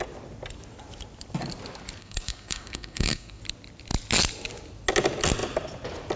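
Metal hand tools clicking and clinking: faint ticks at first as a nut is tightened onto a fuse-box terminal post with a nut driver, then a run of sharper clinks as tools are handled, the loudest about four seconds in.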